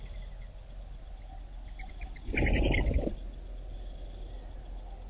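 A brief animal call, under a second long, about two seconds in, over a steady faint background hiss.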